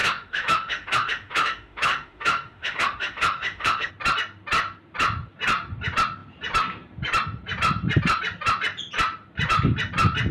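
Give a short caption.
Green junglefowl cackling ('ngekek').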